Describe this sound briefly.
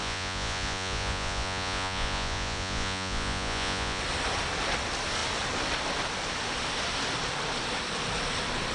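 Rough inlet water and boat wake spray rushing steadily.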